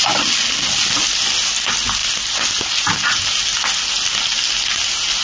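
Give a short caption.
Sliced onions with dried red chillies and green chillies sizzling in hot oil in a pan, with a steel spoon scraping and clicking against the pan as they are stirred.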